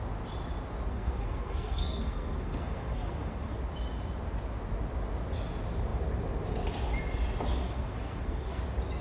a priest and a mourning woman whispering a the russian orthodox church. the priests phone rings.
23 June 2011